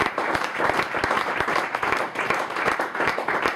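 Audience applauding: dense clapping that thins slightly near the end.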